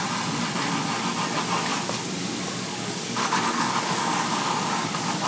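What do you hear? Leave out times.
Marker drawing on paper, a faint scratching in two long stretches of strokes, with a short pause in between.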